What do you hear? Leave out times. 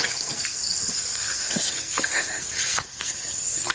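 A steady chorus of insects buzzing in a high band, with irregular footsteps and rustles.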